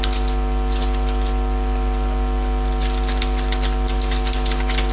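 Typing on a computer keyboard: keystrokes in short runs, with a pause of about a second and a half in the middle, over a steady low hum.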